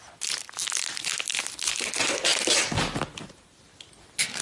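Rapid rustling and scratching close to the microphone, a kitten pawing and clawing at a blanket. It stops for about a second near the end, then starts again.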